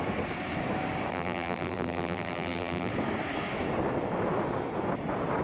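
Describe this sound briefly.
Road train hauling a string of side-tipper trailers rolling past and pulling away, a loud, steady noise from the passing trucks.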